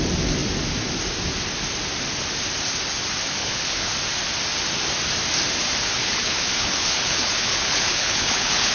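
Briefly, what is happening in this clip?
Heavy rain falling steadily in a thunderstorm.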